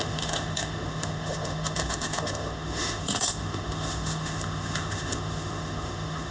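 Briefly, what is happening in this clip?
Small metal craft scissors snipping tulle netting and being handled, a scatter of light clicks and taps.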